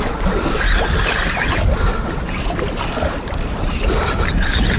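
Water lapping and slapping against the hull of a small boat at sea, with wind buffeting the microphone.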